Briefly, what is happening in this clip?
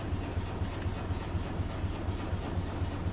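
Boat engine running steadily with a regular low chugging beat, heard from on board a moving boat.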